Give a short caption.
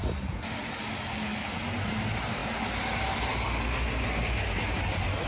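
Road traffic on a rain-wet road: cars and vans passing, with engine hum and tyre hiss on the wet tarmac.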